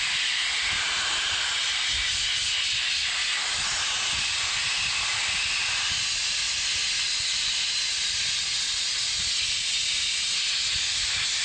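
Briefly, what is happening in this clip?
Compressed-air blow gun hissing steadily as its jet is played over damp floor carpet to blow it dry.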